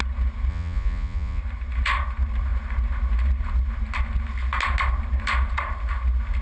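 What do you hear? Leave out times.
Off-road vehicle driving over a rough, rocky dirt track, heard through a hood-mounted camera: a steady low rumble with scattered knocks and rattles from bumps.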